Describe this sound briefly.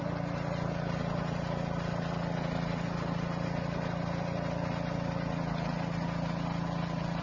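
Small engine running steadily at one constant speed, driving a floating fish-feed pellet extruder while it turns out pellets.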